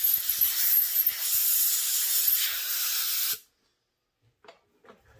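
Loud, steady hiss of a jet being blown through a Stihl MS 361 chainsaw carburetor to clean debris out of its passages. It cuts off sharply about three and a half seconds in, followed by a few faint handling clicks.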